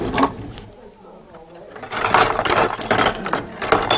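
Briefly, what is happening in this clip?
Kitchen work sounds.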